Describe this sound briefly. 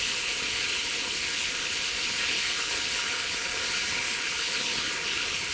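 Beef steaks sizzling steadily on a portable gas grill, a continuous high hiss.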